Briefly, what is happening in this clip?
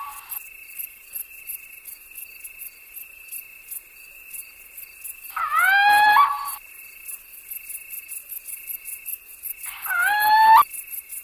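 Crickets trilling steadily in a night chorus.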